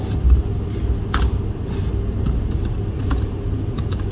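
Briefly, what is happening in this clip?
Typing on an ASUS laptop's keyboard: quick, irregular, soft key clicks that run on throughout, over a steady low hum.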